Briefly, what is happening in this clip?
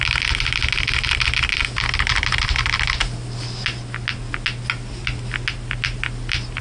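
Typing on a Weikav Record Alice mechanical keyboard with stock Strawberry Cake linear switches, a POM plate and Armorsuit keycaps.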